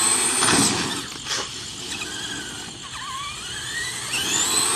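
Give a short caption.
Traxxas Summit RC truck's electric motor whining as the throttle is worked, the pitch rising and falling in repeated bursts.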